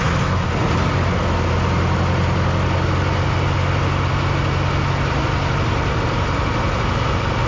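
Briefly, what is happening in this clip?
Detroit Diesel 4-53T, a turbocharged four-cylinder two-stroke diesel, running on an engine dynamometer on vegetable oil. It comes in suddenly and runs steadily.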